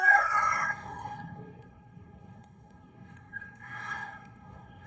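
Rooster crowing loudly, the call ending about a second in. A shorter, fainter call follows about three and a half seconds in.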